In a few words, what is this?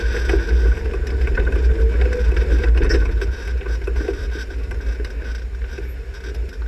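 sprint car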